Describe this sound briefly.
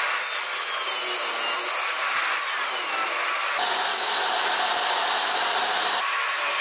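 A cordless drill runs in a quick series of short bursts, each spinning up and down, while drilling into a softwood board.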